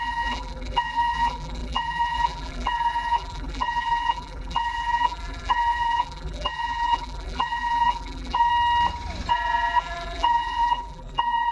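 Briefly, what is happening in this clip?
Railway level-crossing warning alarm beeping over and over in an even rhythm, one high tone each time: the signal that the barrier is down and a train is due.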